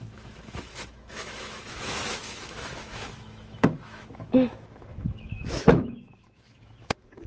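Plastic shopping bag rustling as a faux fur rug is handled, then a few knocks and a car's rear liftgate slammed shut about five and a half seconds in, the loudest sound.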